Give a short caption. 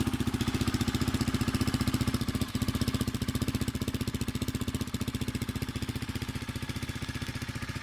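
Naza N5 250 (Hyosung 250) motorcycle's single-cylinder engine idling steadily through an aftermarket Akrapovic slip-on silencer, with an even exhaust pulse.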